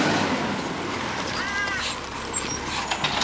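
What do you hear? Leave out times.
Automated side-loader garbage truck running, its engine revving and the hydraulic lifting arm whining up and down as it raises, tips and lowers a wheelie bin, with scattered clunks and short air hisses.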